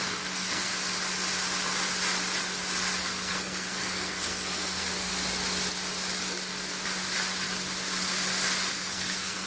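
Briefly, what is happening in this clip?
Ground beef and two eggs sizzling steadily in a dry non-stick frying pan, stirred now and then with a silicone spatula. A steady low hum sits underneath.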